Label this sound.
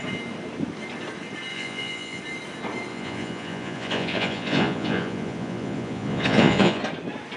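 train wheels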